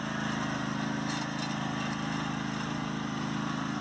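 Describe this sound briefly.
Husqvarna riding lawn mower's engine running steadily as the mower is driven along, a constant even drone with no change in speed.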